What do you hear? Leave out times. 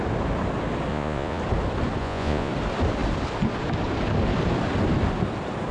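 Whitewater rapids rushing continuously and splashing against the bow of a kayak running a class II-III creek, with a few sharper splashes.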